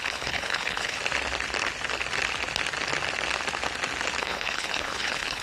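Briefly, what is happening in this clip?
Steady rain falling on wet asphalt pavement: a continuous even hiss.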